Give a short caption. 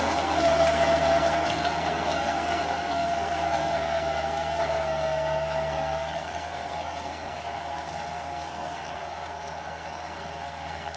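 Kubota tractor's diesel engine running steadily while driving a rotary tiller, with a high steady whine over the engine hum, growing fainter as the tractor works away.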